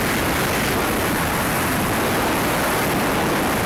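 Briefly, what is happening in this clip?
Loud, steady wind noise buffeting the microphone of a camera on a skier racing downhill at speed, mixed with the skis running over hard-packed snow.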